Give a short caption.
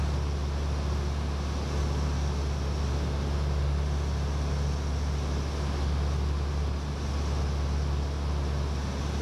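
Light single-engine airplane's piston engine and propeller droning steadily, heard inside the cockpit.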